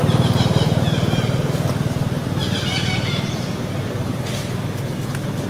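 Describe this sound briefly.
Macaques giving short, high squealing calls, several times, over a steady low hum.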